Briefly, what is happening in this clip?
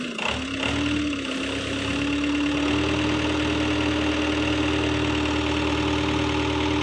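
Backhoe loader engine running at a steady low speed.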